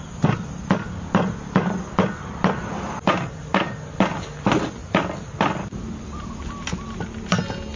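Cleaver chopping minced pork on a wooden chopping board: sharp, even knocks about two a second that stop about five and a half seconds in, with one more knock near the end.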